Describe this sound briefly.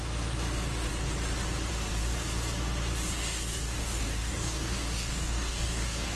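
Oxy-fuel cutting torch burning through a steel rail, a steady loud hiss from the cutting jet with no break. A steady low rumble runs underneath.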